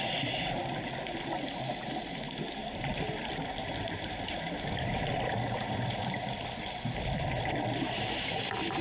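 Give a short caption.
Scuba regulator breathing heard underwater.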